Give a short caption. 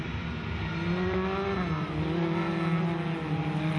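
Ford Laser gravel race cars racing, their engines revving, the pitch climbing and dropping as the drivers work through the gears and corners.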